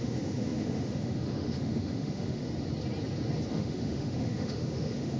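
Steady cabin drone of a Boeing 737-800 in flight, heard from a window seat beside the wing: the low rumble of its CFM56-7B turbofan engine mixed with airflow over the fuselage, unchanging throughout.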